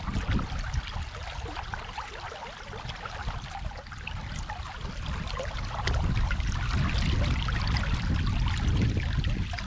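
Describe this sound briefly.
Steady rush of water from the Dunajec river.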